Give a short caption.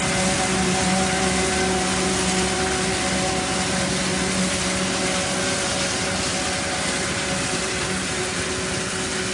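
Heavy farm machinery engine running at a steady pitch during corn silage chopping, slowly growing quieter.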